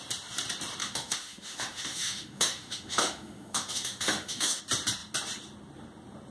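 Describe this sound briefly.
A dog and a cat play-wrestling on a vinyl floor.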